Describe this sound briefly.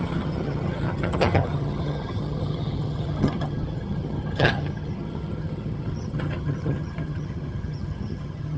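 JCB backhoe loader's diesel engine running steadily under digging work.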